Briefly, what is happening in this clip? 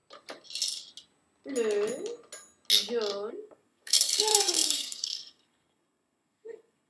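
Plastic rolling colour drums on a Baby Einstein activity saucer rattling as they are turned by hand, in about five short bursts. Sliding, voice-like pitched sounds come with each burst.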